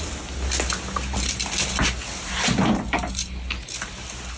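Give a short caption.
Scattered light taps, scuffs and rustles of a kitten's paws and a wand toy on the floor.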